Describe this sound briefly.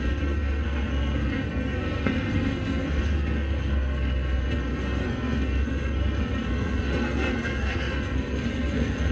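Pro late model race car's V8 engine running hard at racing speed, its pitch sweeping down and back up several times as the car goes through the corners of the track.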